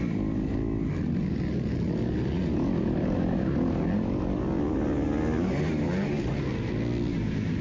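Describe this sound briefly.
MX2 motocross bike engine heard from a camera on the bike, revving up and down again and again as the rider accelerates, shifts and brakes through the corners of a dirt track.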